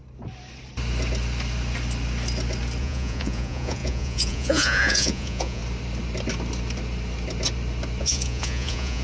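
A steady low hum inside a car, with fabric rustling and light clicks and jingles as a knitted wrap is pulled around and handled.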